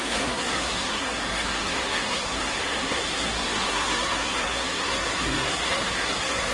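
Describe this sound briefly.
Several robot vacuums running at once: a steady whir of their suction motors and brushes, with a couple of faint clicks.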